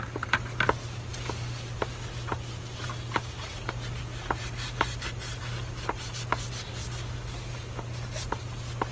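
Small scattered clicks and ticks, about two a second, with a quick cluster of louder clicks in the first second, from a man handling things while eating, over a steady low hum.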